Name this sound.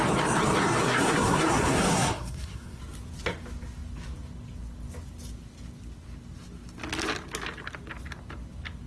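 torch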